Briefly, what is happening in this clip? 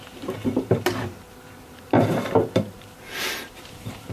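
Wooden chair parts and tools being handled on a workbench.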